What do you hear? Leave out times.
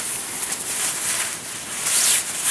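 Necktie fabric swishing and rubbing against the shirt collar and the hands as a tie is tied, very close to the microphone: an uneven run of brushy rustles and swipes with no pause.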